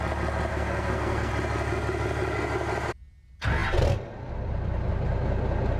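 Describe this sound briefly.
Diesel pickup engine idling steadily through a freshly installed 8-inch straight exhaust stack, heard close to the stack.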